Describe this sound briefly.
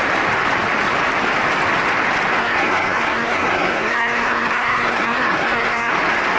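A large audience applauding, a long, steady ovation that swells in right after a line of a speech.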